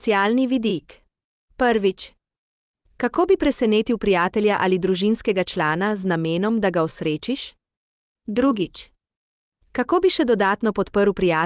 Speech > Solo speech
4. VESELJE - Socialni vidik
women, speech, questions, emotions, cards, happiness. The sounds were created using the WooTechy VoxDo app, where we converted the text with questions into an audio recording.
women, speech, happiness, cards, emotions, questions